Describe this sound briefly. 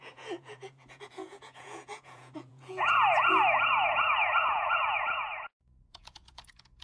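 Computer keyboard typing.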